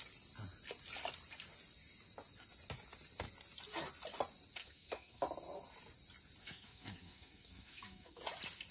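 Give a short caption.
A steady high-pitched insect chorus.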